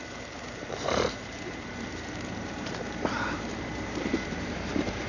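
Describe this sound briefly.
Crackling outdoor noise of falling snow and handling as someone walks through deep snow.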